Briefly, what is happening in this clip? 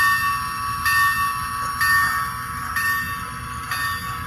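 Model steam locomotive running on a layout track.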